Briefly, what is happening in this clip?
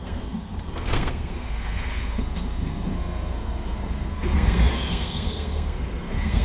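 Mercedes-Benz Citaro O530 bus's 12-litre OM457hLA six-cylinder diesel engine pulling hard under full throttle, heard from the driver's cab. The deep engine rumble swells and drops several times as the bus accelerates.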